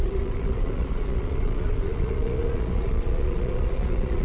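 Model railroad train running on layout track: a steady rumble and clatter of its wheels on the rails, with a steady hum beneath it.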